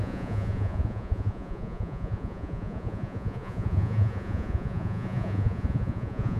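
Motorcycle engine running low and steady, its hum swelling and easing a few times, over a constant rushing noise.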